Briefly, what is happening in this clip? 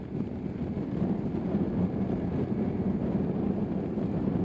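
Onboard sound of a BMW R1100RS under way: the flat-twin boxer engine running beneath a dense rush of wind over the microphone.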